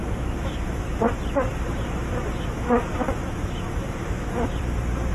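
Bush flies buzzing faintly, with a few brief louder buzzes in the first half.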